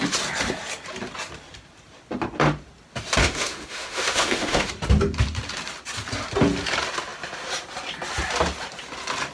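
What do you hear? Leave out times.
Blade cutting the tape seal on a styrofoam box, with styrofoam scraping, rubbing and scattered knocks as the box is handled and opened.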